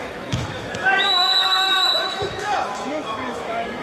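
Voices echoing in a large sports hall, cut across by one steady, high whistle blast about a second in that lasts just over a second, with a couple of dull thumps.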